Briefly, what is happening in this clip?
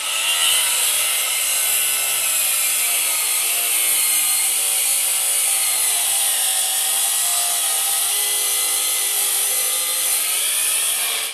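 Cordless angle grinder with a metal cutoff wheel cutting through steel-braided rubber fuel hose.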